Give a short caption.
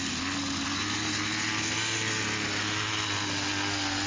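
Classic trials motorcycle engine pulling up a steep grassy climb.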